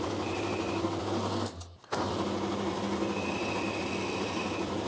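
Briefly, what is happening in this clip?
Milling machine running, its five-flute end mill side-milling a small mild-steel part to length in light passes: a steady motor and spindle sound with a high whine that comes and goes.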